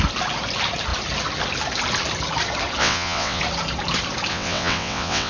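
Small wall fountain with a lion-head spout trickling faintly into its basin, with small drips and splashes. A brief low thump at the very start.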